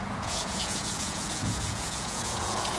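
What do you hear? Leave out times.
Hand wet sanding of a fiberglass boat's gel coat with wet 600-grit wet/dry sandpaper.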